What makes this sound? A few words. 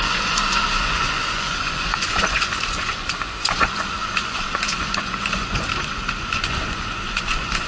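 wheelchair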